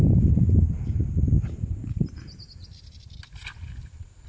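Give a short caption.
Wind buffeting the microphone.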